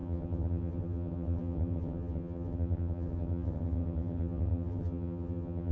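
Steady low rumble of a car being driven, heard from inside the cabin: engine and tyre noise.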